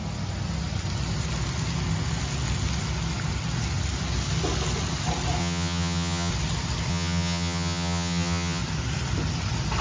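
Mutton and vegetables frying in a pan on a gas stove: a steady sizzle over a constant low rumble.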